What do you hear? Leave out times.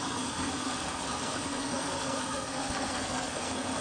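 Carriage band sawmill running steadily: a constant motor hum under a high hiss from the blade sawing timber.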